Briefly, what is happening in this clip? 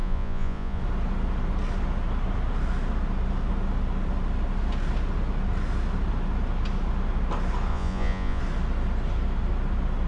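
A heavy vehicle running steadily, a constant low engine drone with road noise, broken by a few short hissing bursts.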